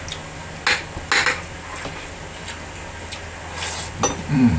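A spoon and fork clink against dinner plates during a meal: a few sharp clinks about a second in and one more near the end, with a brief low voice sound just before the last clink.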